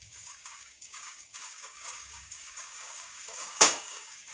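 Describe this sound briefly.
Irregular crinkling and rustling of plastic packaging as garments are unpacked from their plastic packets.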